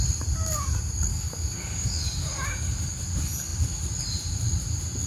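Steady high-pitched insect chorus over a low rumble, with a couple of faint short chirps about a second in.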